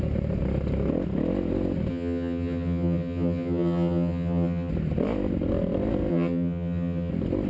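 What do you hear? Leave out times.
Dirt bike engine running, its pitch rising and falling as the throttle opens and closes, with knocks and rattles from the bike over the bumps of a rough trail.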